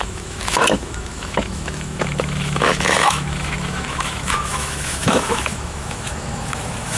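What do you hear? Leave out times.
A banana flower being handled and peeled: the stiff, waxy bracts give irregular sharp snaps and crackles as they are pulled back and broken off, with short stretches of rustling and tearing.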